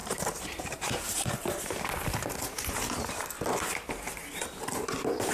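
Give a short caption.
Cardboard box and packaging being handled and opened by hand: scattered taps and clicks.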